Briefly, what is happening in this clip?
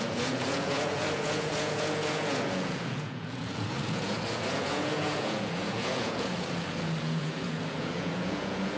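Engines of several compact demolition derby cars revving, their pitch rising and falling.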